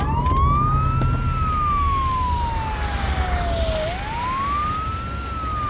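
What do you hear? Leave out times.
Emergency-vehicle siren sounding a slow wail.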